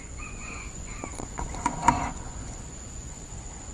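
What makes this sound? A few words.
rifle handling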